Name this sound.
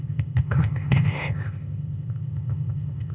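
tape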